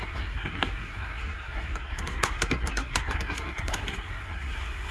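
Typing on a computer keyboard: a run of quick keystrokes, thickest in the middle and thinning out near the end, over a low steady hum.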